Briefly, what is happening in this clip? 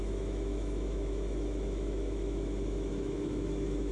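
Compact track loader's diesel engine running steadily as the machine drives and turns on its rubber tracks, with small changes in engine speed.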